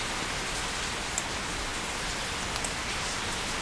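A steady, even background hiss with no voice, broken by a couple of faint brief ticks.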